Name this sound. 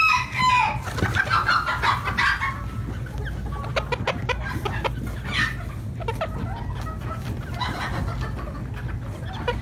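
chicken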